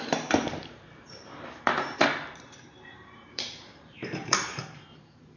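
Metal concealed cabinet hinge and screws being handled on a wooden cabinet door: a series of short knocks and light metallic clinks, mostly in quick pairs about a third of a second apart. No drill is running.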